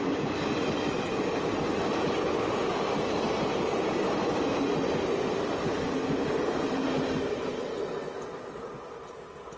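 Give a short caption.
Passenger train coaches running past close by, with steady heavy wheel-and-rail noise.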